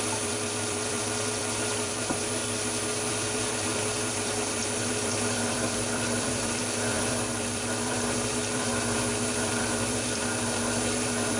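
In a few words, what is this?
metal lathe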